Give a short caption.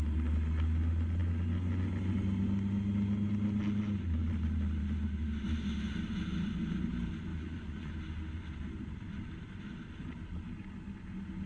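Motor vehicle engine running as it drives along a town street, with a low rumble of road and wind noise.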